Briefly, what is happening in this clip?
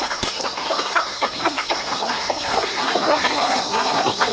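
Wild chickens let out of a basket.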